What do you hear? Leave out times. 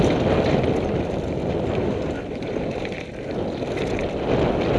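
Downhill mountain bike descending a loose, rocky dirt trail.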